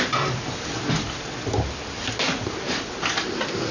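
A few faint ticks and rustles as gloved hands rub dried herbs into the skin of a raw duck on a wooden cutting board.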